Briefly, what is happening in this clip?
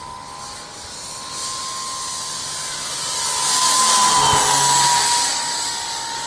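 Electric RC model airplane's motor and propeller whining as it makes a low fly-by.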